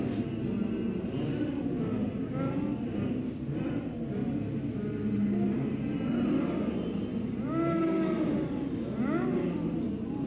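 A group of voices sounding together as a graphic score is traced on the board: low, overlapping held tones that slide up and down in pitch, with a few swooping rising glides in the second half.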